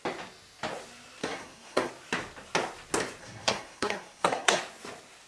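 Footsteps, about two hard steps a second, fading out near the end.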